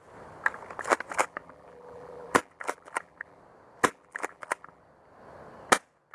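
Spring-powered airsoft pump shotguns firing and being racked: a string of sharp cracks and clacks, the four loudest spaced about one and a half seconds apart, with smaller clicks between. Brush rustles under them.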